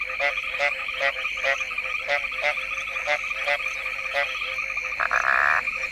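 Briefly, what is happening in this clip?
A night chorus of many frogs calling together: a steady high trill and a lower drone under quick pulsing calls.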